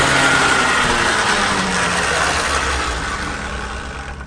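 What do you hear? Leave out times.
HO scale Athearn F7A model locomotive running on track, its electric motor and flywheel drive humming with wheel and track hiss.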